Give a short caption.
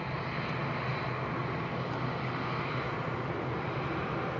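A Boeing 787-8 Dreamliner's jet engines run steadily as the airliner rolls along the runway after touchdown.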